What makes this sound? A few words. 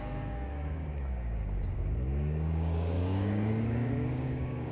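snowmobile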